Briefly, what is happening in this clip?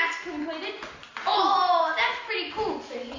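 Children's voices, talking quickly and excitedly, with a few sharp clicks and crackles mixed in.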